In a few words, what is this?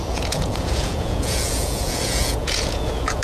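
spray can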